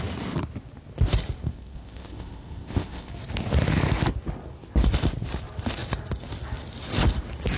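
Fabric rustling and thread being pulled through cloth while a skirt hem is hand-sewn, in irregular scratchy strokes, with a few sharper thumps from the fabric being handled.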